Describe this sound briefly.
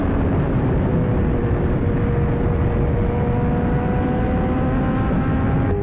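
Inline-four sport bike engine running at highway speed under heavy wind rush, heard from the rider's seat.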